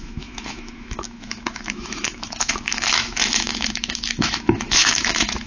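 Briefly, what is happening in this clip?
Shiny foil booster pack wrapper for trading cards crinkling and tearing as it is ripped open by hand.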